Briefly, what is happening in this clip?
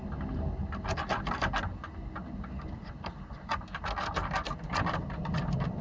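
Puppy sniffing and brushing its fur and nose right against the microphone, in several short bursts of quick rustling and snuffling clicks over a steady low rumble.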